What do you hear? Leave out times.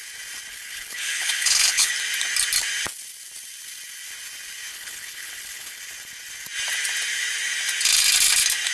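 Shielded metal arc (stick) welding at 88 amps DC electrode positive.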